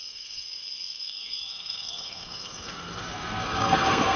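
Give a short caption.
Crickets chirping steadily in a rhythmic high trill.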